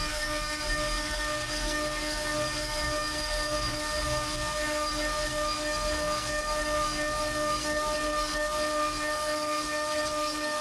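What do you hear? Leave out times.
DMG Mori DMU 50 five-axis mill spindle spinning a Kennametal Harvi III carbide end mill.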